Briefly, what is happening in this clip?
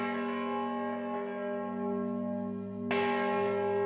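A large church bell tolling slowly.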